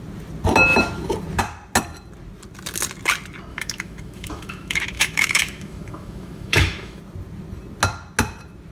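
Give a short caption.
Eggs tapped and cracked against a ceramic bowl, giving a scattered series of sharp clicks and knocks, with egg dripping into the bowl.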